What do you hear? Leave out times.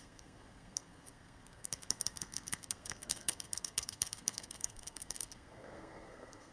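Typing on a Logitech K750 wireless solar keyboard's slimline keys.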